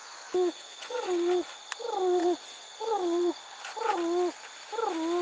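Hand-blown pigeon call worked as a feeder call: six loud coos about a second apart, each a bent, wavering note.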